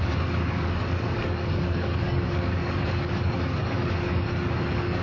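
Truck engine and road noise heard from inside the cab while cruising on a highway: a steady low drone with a rushing haze over it, and a steady higher hum that stops near the end.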